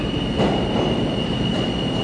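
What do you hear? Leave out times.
New York City Subway G train of R160 cars running on the IND Crosstown Line: heavy rumble with high, steady wheel squeal as one train pulls out of the station.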